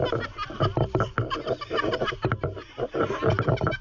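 People laughing and chattering, with a few sharp clicks mixed in.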